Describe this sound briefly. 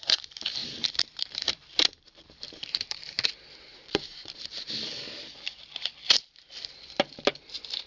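Cling film crinkling on a clip-lock plastic food tub as it is handled, with sharp plastic clicks and taps scattered throughout.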